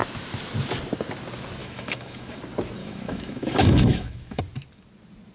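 Rustling and small clicks of someone moving in the passenger seat of a 2005 Mini Cooper S, then the passenger door shut with one solid thud about four seconds in.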